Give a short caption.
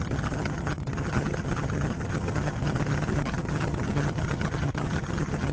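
Wind rushing over the microphone of a camera riding on a moving motorcycle, with the motorcycle engines running underneath.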